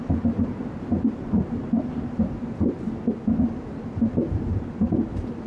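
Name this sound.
fireworks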